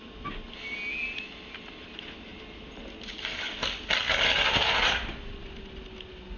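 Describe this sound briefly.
Electric train's collector shoes arcing on an iced-up conductor rail as it pulls away.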